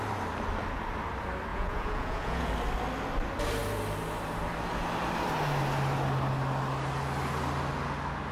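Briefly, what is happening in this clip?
A series of cars pulling away and driving past one after another, each engine note swelling and fading.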